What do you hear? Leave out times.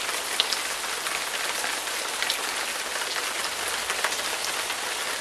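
Steady rain falling on a surface: an even hiss with scattered small drop ticks.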